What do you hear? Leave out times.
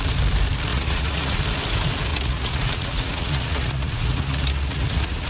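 Heavy rain pelting a car's windshield and roof, heard from inside the cabin as many small patters over the low rumble of the car driving.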